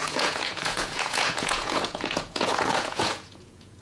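Kraft-paper bubble mailer and the packing inside it crinkling and rustling as the contents are pulled out, in an irregular run of crackles that stops a little over three seconds in.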